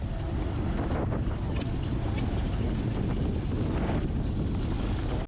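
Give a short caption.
Outrider Coyote electric 4WD ATV on the move off-road, with steady wind rushing over the microphone and a few light knocks from the ride.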